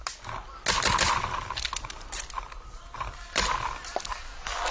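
Paintball markers firing: a quick burst of three sharp shots about a second in and a single loud shot about three and a half seconds in, with fainter pops of other markers around the field in between.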